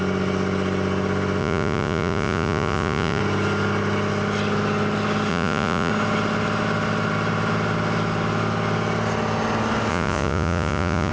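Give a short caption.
Cummins diesel pickup engine pulling under load while towing a loaded trailer, heard from inside the cab.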